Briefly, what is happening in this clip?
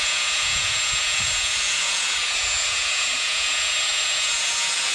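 Corded angle grinder cutting through stainless steel bimini frame tubing: a steady high-pitched motor whine over harsh cutting noise.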